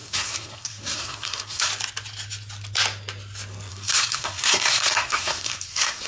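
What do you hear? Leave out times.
Plastic blister pack of AAA batteries being opened: a scattered series of sharp clicks and snips.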